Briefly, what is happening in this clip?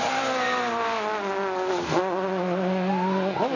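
Citroën C2 rally car's engine revving hard, its pitch climbing and dropping repeatedly with lifts and gear changes as it goes through the bend at speed.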